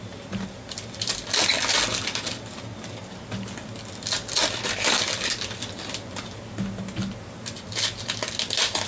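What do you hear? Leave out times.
Trading-card pack wrappers from 2014 Panini Elite Extra Edition baseball packs crinkling and tearing as the packs are ripped open and the cards shuffled and stacked.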